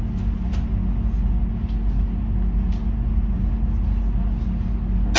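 A single .40 S&W pistol shot near the end, sharp and echoing off the range walls, over a steady low hum with a few faint ticks.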